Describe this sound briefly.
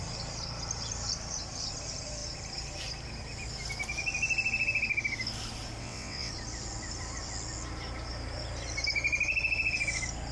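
Insects chirring steadily in a high-pitched, unbroken drone.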